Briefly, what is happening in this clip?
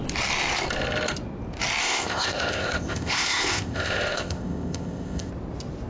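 Rotary dial of an old wooden wall-mounted telephone being dialled digit by digit.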